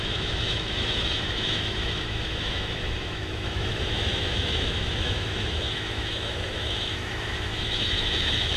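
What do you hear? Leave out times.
Motor scooter cruising at steady speed, its engine drone mixed with road and wind noise.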